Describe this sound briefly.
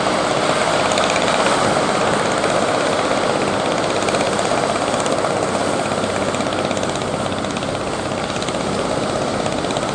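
Engines of an outrigger fishing boat running under way, a steady distant drone over the sound of surf.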